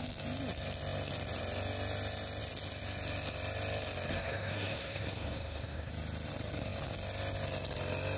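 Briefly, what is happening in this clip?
Backpack petrol brush cutter engine running at high speed while the worker cuts grass and weeds. Its pitch wavers up and down as the cutting head meets the growth.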